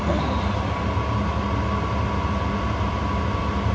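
Battery chargers running on charge: a steady electrical hum with an even fan-like hiss and a thin, steady high tone.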